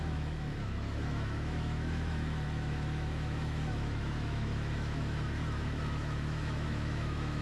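Quad (ATV) engine running steadily at an even, low speed, with a faint higher whine over the engine note.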